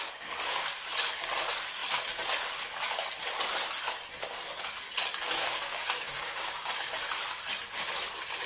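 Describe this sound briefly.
Plastic keyboard keycaps being stirred and rubbed by hand in a bowl of soapy water: a steady clatter of many small clicks as the keycaps knock against each other and the bowl, with the water swishing.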